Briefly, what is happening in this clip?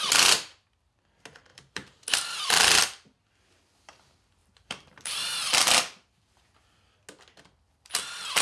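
Compact cordless impact driver on its low number-two setting, driving transfer case bolts in four separate bursts, each whining up in pitch with rapid hammering.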